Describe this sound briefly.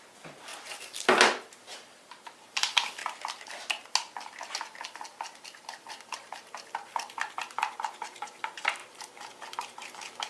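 Epoxy being stirred briskly in a mixing cup.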